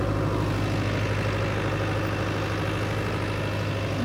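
Diesel engine of a New Holland farm tractor running steadily, without change in speed.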